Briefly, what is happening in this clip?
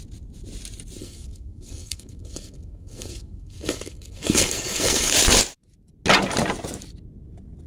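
Dry sticks and branches snapping and knocking together as firewood is broken up. A long crunching rustle comes first.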